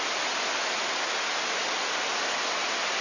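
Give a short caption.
Waterfall cascading over rock into a pool: a steady, unbroken rush of falling water.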